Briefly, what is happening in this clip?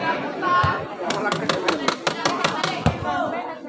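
Crowd of spectators chattering and shouting over one another.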